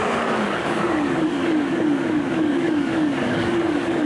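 Eurostar Class 373 high-speed electric train passing at speed and running away. A steady rush with a tone that drops in pitch about half a second in, then a fast, even rhythm of about three beats a second.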